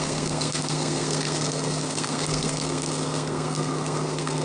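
Filo-pastry byrek frying in a non-stick pan, sizzling steadily with small crackles as its second side cooks on lowered heat, over the steady hum of an induction hob. A spatula knocks against the pan near the end.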